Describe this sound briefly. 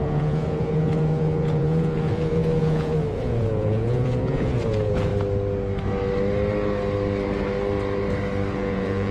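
Small outboard motor pushing an inflatable boat along at cruising speed.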